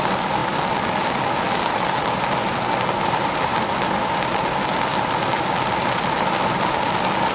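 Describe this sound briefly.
Rain falling on a car's roof and windows, heard from inside the car: a steady, dense patter of drops.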